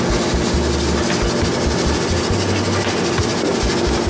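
Steady hiss with a low, even hum, with irregular low thumps and a faint click about three seconds in.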